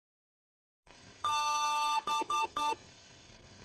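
Computer BIOS power-on self-test beep code, heavily processed into a loud chord of several tones: one long beep followed by three short beeps. A low hum comes up about a second in, and the long beep starts again at the very end.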